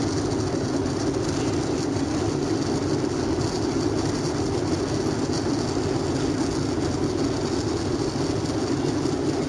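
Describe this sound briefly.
Cabin noise of a Boeing 737-800 with its CFM56 jet engines at takeoff power, heard from inside the passenger cabin.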